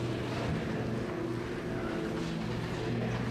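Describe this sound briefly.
A steady mechanical hum with a few held low tones over a wash of background noise.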